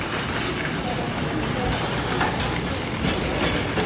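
A wire shopping cart rolling over a hard, smooth floor, giving a steady low rattle with faint irregular clicks, over a steady background noise.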